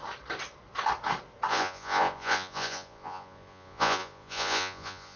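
Small plastic paint tubes and bottles being picked through and handled, a quick irregular run of light clicks, taps and rattles that dies away near the end.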